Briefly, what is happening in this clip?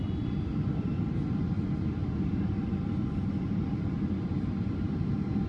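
Cabin noise of a Boeing 767-400ER on final approach, heard inside the cabin beside the wing: a steady low rush of airflow and its General Electric CF6 turbofans running, with faint high whining tones that drift slightly in pitch.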